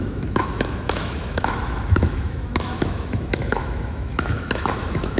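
Pickleball rally: paddles striking a hollow plastic pickleball back and forth, sharp pops about twice a second, echoing in a large gym.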